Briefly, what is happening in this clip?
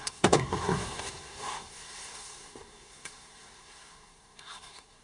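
Metal clunks and scraping as tooling is handled at the tailstock end of a mini lathe, with a drill chuck being set in place.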